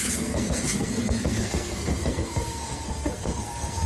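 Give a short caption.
Kagoshima City tram running along the track, a whine from it falling in pitch as it passes. Later, a level-crossing warning signal sounds in a steady, repeating tone while a tram approaches.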